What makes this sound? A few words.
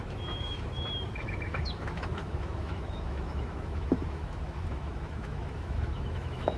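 bird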